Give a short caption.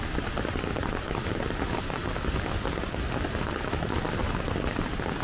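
Steady rain falling, with a dense pitter-patter of individual drops.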